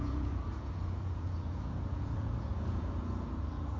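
Low, steady rumble of an engine running.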